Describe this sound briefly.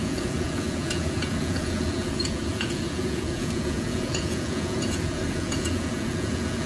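Garlic and ground spices sizzling in hot oil in a stainless steel pot, with a metal spoon clinking now and then as the spices are scraped off into the pan.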